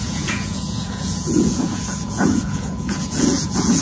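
A damp baby wipe rubbing over coated canvas in a few faint, soft strokes, over a low steady hum.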